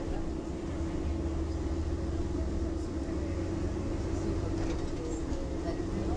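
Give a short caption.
Inside a long-distance coach travelling on the road: a steady engine and road drone, with a constant hum and a deep rumble that hold unchanged throughout.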